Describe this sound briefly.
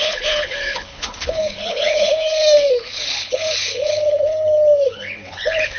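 Barbary doves (ringneck doves) cooing and laughing. Runs of short, quick notes alternate with longer drawn-out coos, one call after another.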